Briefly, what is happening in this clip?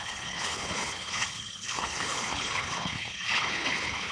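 Frogs croaking under a steady high-pitched trill, with water splashing and sloshing as bamboo plunge baskets are pushed into shallow water.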